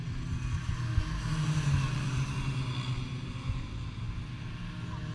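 Small 80cc racing engine running hard at speed, its pitch rising and falling slightly, with a rush of wind over the microphone.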